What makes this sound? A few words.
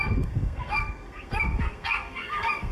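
dog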